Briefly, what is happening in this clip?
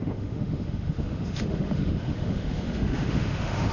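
A flatbed truck approaching over the road crossing.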